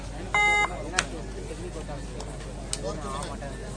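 A single short beep, about a third of a second long and about half a second in, over a steady background of crowd voices.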